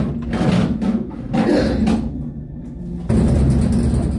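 Handling knocks and clunks as a display RPG-style rocket launcher is lifted off its wall hooks, with a louder clunk about three seconds in.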